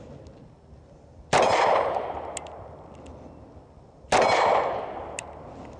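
Two pistol shots from a compact semi-automatic handgun, about three seconds apart. Each is a sharp crack with a ringing echo that fades over about a second, and there is a faint tick about a second after each shot.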